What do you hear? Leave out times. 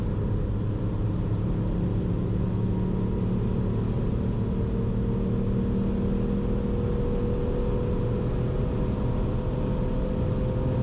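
Ford Fiesta ST's 1.5-litre three-cylinder turbo engine and road noise, heard from inside the cabin at autobahn speed.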